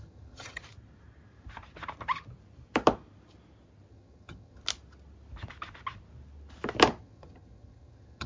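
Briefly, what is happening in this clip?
Clear acrylic stamp blocks clicking and knocking against one another and the craft desk as they are handled and set down while the stamps are wiped clean.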